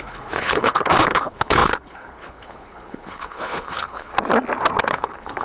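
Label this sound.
motorcycle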